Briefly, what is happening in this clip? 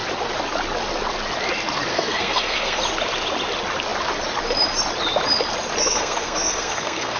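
Steady, even hiss of background noise, with a few faint high chirps and short runs of quick ticks now and then.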